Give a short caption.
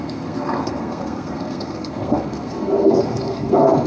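Airplane passing overhead, a steady drone that slowly fades away until it is gone.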